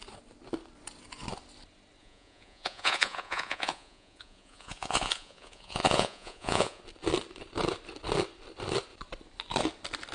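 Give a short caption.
Close-miked biting and chewing of hard freezer frost: a dense, uneven run of sharp, crisp crunches.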